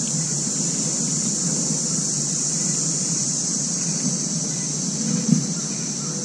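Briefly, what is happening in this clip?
Steady, high-pitched chorus of insects over a faint low rumble.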